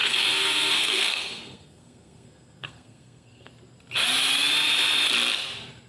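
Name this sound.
cordless drill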